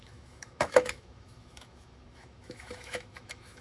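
Hard plastic clicks from handling an ice-fishing flasher shuttle's adjustable arm as its side knobs are loosened: two sharp clicks about a second in, then a few faint ticks near the end.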